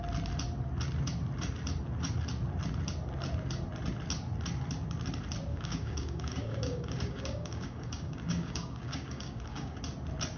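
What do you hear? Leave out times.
Glass marbles clicking against each other and the glass tube of a 3D-printed marble Stirling engine as the tube rocks back and forth under a spirit-lamp flame: a steady run of small clicks.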